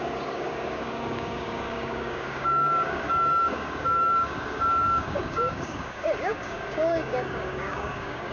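John Deere excavator's diesel engine running steadily, with its travel alarm sounding a run of five evenly spaced, high beeps a little over two seconds in.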